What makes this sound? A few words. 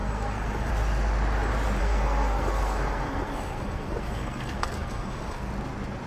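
street ambience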